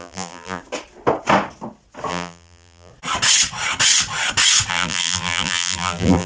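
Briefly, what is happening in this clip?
Hand tools working wood in a series of short segments. There are stretches of fast, rasping strokes cutting or shaving wood.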